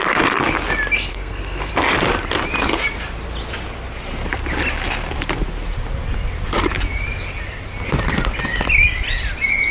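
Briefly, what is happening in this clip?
Handling noise from a rock being turned in the hand right at the microphone: a handful of short knocks and rubs.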